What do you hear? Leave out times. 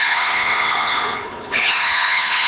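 African grey parrot giving three long, drawn-out harsh calls.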